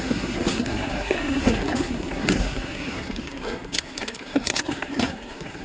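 Yeti SB95 mountain bike riding fast down a dirt trail: steady tyre and trail noise with chain and frame rattle, and a quick run of sharp clattering knocks over bumps in the last two seconds.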